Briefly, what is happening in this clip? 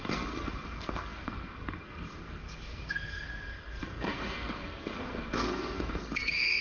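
Tennis balls struck by rackets and bouncing on an indoor hard court: sharp, irregular pops that echo in the large hall.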